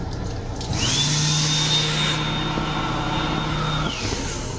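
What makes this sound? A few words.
hand dryer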